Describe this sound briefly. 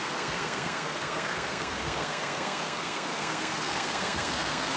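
A small rocky forest creek and its little cascade make a steady rushing and splashing of water.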